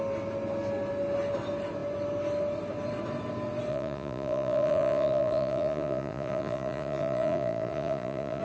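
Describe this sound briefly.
Electric multiple-unit train heard from inside the carriage: traction motors whining, rising slowly and steadily in pitch as the train accelerates, over the rumble of wheels on the rails.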